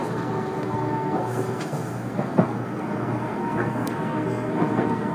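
Cabin noise of a JR Central 373 series electric train running along: a steady rumble with a faint whine that fades out about one and a half seconds in, and a couple of light clicks.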